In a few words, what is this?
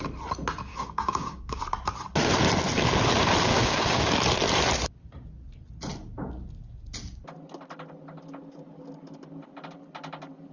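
sink water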